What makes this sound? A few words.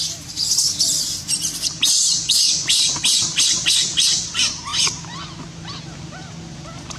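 baby monkey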